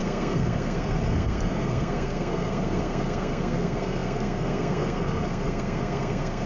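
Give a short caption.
Heavy rain falling on a car's roof and windshield, heard from inside the cabin as a steady hiss, with a low steady rumble underneath.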